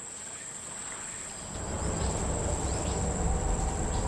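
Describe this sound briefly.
A steady high-pitched insect whine throughout.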